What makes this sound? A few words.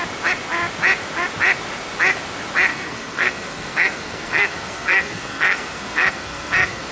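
duck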